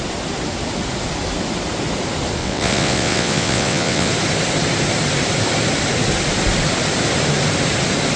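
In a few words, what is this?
rushing noise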